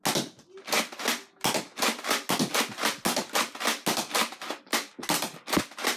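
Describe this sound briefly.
Nerf Mega foam-dart blaster firing over and over.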